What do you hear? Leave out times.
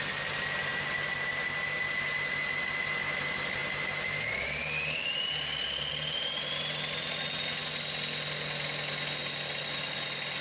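Ford 7.3L Power Stroke V8 turbo diesel starting and running through a straight-pipe exhaust, with engine speed raised in steps.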